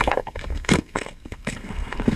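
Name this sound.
taps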